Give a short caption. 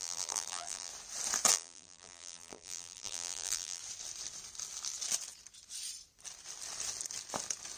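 Bubble wrap and plastic packaging crinkling and rustling as they are pulled off by hand.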